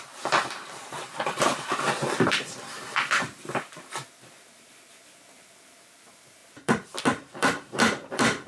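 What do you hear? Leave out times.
Irregular knocking and handling noise.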